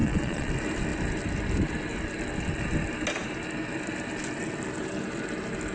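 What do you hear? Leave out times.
Chicken afritada in tomato sauce simmering in a nonstick pan on the stove: a steady bubbling hiss.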